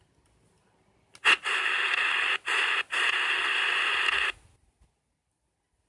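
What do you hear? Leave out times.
Speaker of a Grundig Reporter shortwave radio being tuned up the band.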